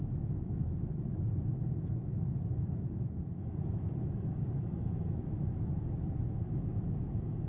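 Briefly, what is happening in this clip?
Steady in-flight cabin noise of a Boeing 787-10 at cruise: an even low rush of airflow and engines with no rise or fall.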